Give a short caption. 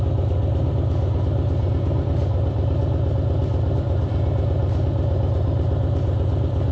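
Vehicle engine running steadily, a loud, constant low drone.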